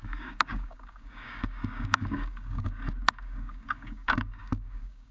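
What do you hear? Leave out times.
Knocks and scrapes on a kayak's hull with water sloshing, as the paddler climbs out onto a snowy bank, over a steady low rumble.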